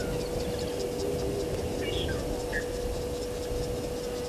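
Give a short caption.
Scattered short bird chirps and whistles over a steady low hum and faint, rapid insect ticking.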